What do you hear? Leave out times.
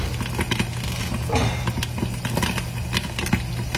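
Popcorn kernels popping in a covered pan of caramel popcorn on the stove.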